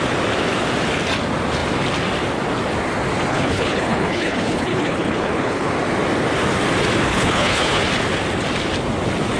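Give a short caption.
Ocean surf washing and breaking around the legs of a wader, with wind buffeting the microphone.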